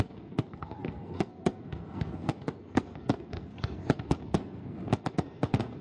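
Aerial fireworks shells bursting in a rapid barrage, with sharp bangs coming irregularly several times a second.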